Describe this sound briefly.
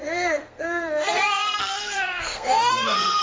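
19-month-old toddlers crying and wailing in a tantrum, the pitch wavering up and down.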